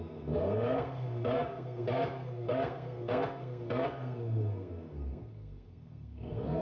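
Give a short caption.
Subaru WRX's FA20DIT turbocharged flat-four, breathing through a straight-piped catback exhaust with no muffler, blipped over and over in free revs. Each rev rises sharply and drops back.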